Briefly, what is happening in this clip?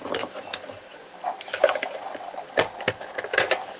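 Handling noise of a small CB amplifier's metal case being closed up: the cover scraping and sliding into place, with several sharp clicks and taps.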